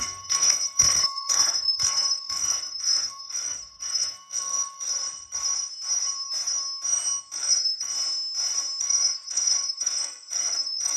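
Electric fire alarm chimes striking on march-time coding, a steady pulse of about two strokes a second, with high ringing tones held underneath the strikes.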